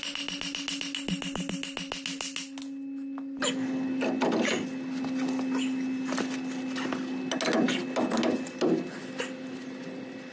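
Rapid, evenly spaced hammer taps on a heavy steel truck drum-brake shoe, about eight a second for roughly three seconds. Then scattered metal knocks and clunks as the shoe is fitted onto the brake anchor at the wheel hub, over a steady low hum.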